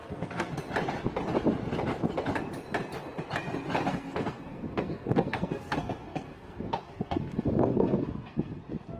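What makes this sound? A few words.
passenger train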